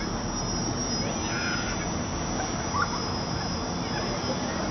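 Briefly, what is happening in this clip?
Steady outdoor background noise with scattered short bird calls and a thin, steady high-pitched whine.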